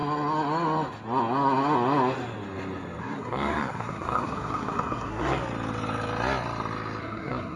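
Two-stroke gas engine of a 1/5-scale Primal RC Raminator monster truck revving as it drives. It is held high for about a second and a half, dips, gives a wavering burst of throttle, then runs lower with a few short throttle blips.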